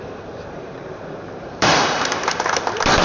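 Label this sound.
confetti cannon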